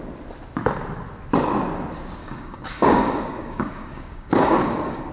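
Tennis rally: crisp racket-on-ball hits and ball bounces, each ringing on in the echo of a large indoor hall, a loud hit about every second and a half, the loudest about four seconds in.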